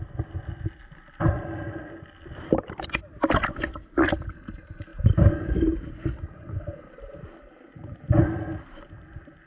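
Underwater sound through an action camera's housing: water rushing and gurgling, broken by a string of louder swishes and knocks, several of them bunched near the middle.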